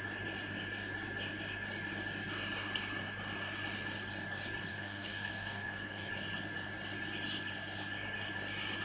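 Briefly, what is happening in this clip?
Hot-air rework station blowing hot air onto a surface-mount IC on a circuit board to melt its solder for removal: a steady airy hiss with a thin high whine, dipping briefly a couple of times.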